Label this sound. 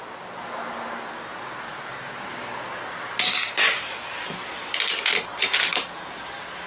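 air rifle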